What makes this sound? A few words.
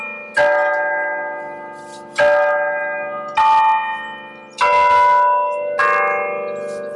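bells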